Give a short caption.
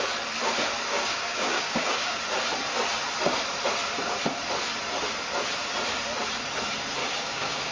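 Steam locomotive pulling a train away.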